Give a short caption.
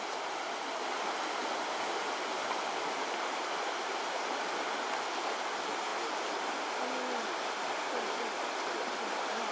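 Shallow rocky river flowing: a steady rush of water over stones.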